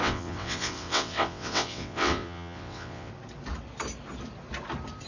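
A bunch of keys jangling, a quick run of light metallic clicks with one sharp knock about one and a half seconds in, then a few quieter clicks.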